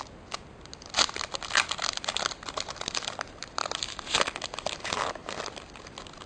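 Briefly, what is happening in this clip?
Foil trading-card booster pack wrapper crinkling and crackling as it is handled and torn open.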